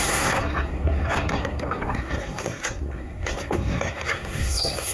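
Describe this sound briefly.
Paper and sticker sheets rustling and crackling as a self-adhesive floor sticker is handled and pressed down onto a wooden floor.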